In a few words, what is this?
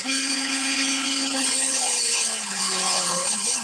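power tool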